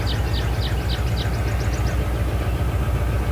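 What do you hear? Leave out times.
EMD GP9RM diesel locomotive running with a steady low drone. Over it a songbird sings: two falling whistled notes.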